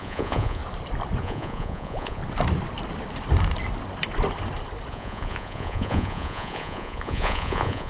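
Wind rumbling on the microphone over a choppy sea, with a few light knocks against the boat.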